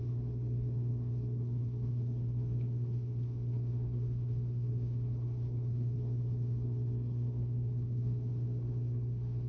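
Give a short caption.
A steady low hum with many overtones, unchanging in pitch and loudness throughout.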